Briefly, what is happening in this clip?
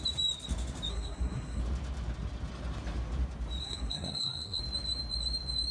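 Zocotren tourist road train riding along.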